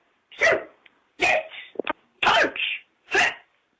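Four short, loud, bark-like vocal calls, about a second apart.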